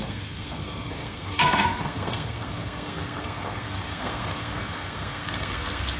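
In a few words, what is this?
deep frying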